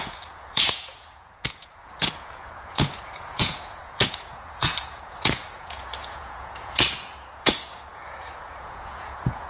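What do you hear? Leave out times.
Hatchet chopping along an upright wooden pole.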